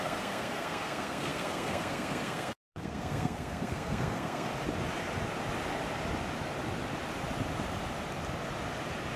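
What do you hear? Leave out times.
Ocean surf breaking and washing up a sandy beach in a continuous rush, with wind buffeting the microphone.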